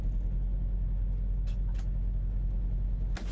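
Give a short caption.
Semi truck's diesel engine running at low speed while the rig creeps through a parking lot and pulls into a spot, heard from the cab as a loud, steady low drone.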